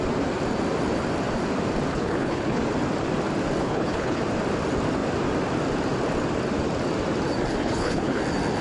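Steady roar of rushing river water pouring out below a dam, unchanging throughout.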